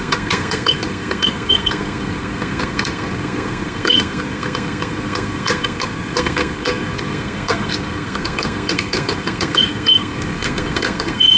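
Multimeter continuity tester: the probe tips click and scrape on wire terminals, and the beeper gives a few very short high chirps on brief contacts. About eleven seconds in comes a steady high beep that holds, showing continuity between the traced wire and the terminal the probe is on.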